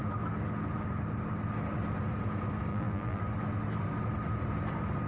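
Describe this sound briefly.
A bus's engine running steadily with road noise inside the driver's cab while under way, with a steady high whine above the low rumble.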